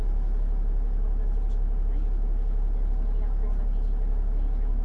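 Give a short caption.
Single-deck bus's diesel engine idling steadily while stationary at a red light, heard from inside the passenger cabin as a constant low hum.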